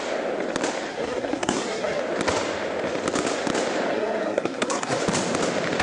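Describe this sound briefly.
Fireworks display going off close by: a dense, continuous barrage of rapid pops and bangs.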